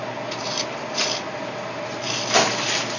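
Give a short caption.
Hobby RC servo on a Spektrum S603 DSMX receiver buzzing and whirring in short jerky bursts as it follows the transmitter stick. A couple of brief bursts come first.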